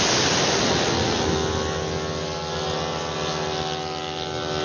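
Racing scooter engines running hard: a loud rush of engine noise at first, then from about a second in, an engine drone held at a steady pitch.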